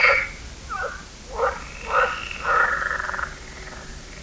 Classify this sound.
Soundscapes > Nature